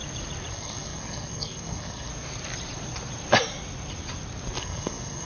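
Crickets chirring in a steady, unbroken high trill. About three seconds in comes one short, loud call that sweeps steeply down in pitch, with a few faint chirps around it.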